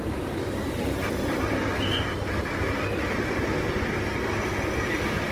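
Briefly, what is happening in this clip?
Steady low engine rumble from race escort motorcycles and a helicopter hovering overhead.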